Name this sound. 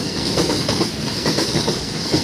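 freight train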